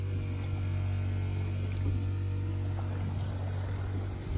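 Boat motor idling with a low, steady hum.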